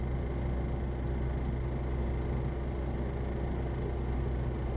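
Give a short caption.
Jabiru light aircraft's air-cooled engine and propeller droning steadily in flight, heard inside the cabin, with an even steady pitch and no change in power.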